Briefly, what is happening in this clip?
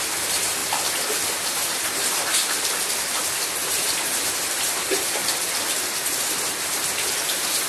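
Steady rain falling, with the sharper tap of a single drop standing out now and then.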